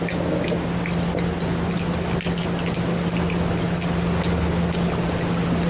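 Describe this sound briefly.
Cats: rapid small crunching clicks run throughout.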